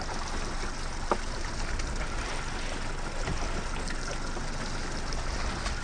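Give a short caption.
Yamaha 115 outboard motor running steadily at trolling speed, with water and wind noise around the boat.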